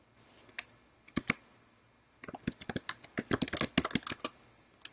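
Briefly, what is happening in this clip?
Typing on a computer keyboard.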